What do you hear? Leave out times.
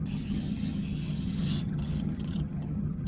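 Small fishing boat's motor running steadily at low speed, a constant hum, with patches of hiss and a few light clicks over it.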